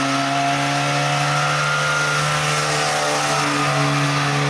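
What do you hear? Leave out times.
Trabant P60 rally car's two-cylinder two-stroke engine running hard at high revs on several passes.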